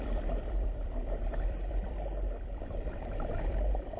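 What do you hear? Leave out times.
Steady rush of water streaming past an underwater GoPro housing as it moves slowly through the sea, with a deep rumble underneath.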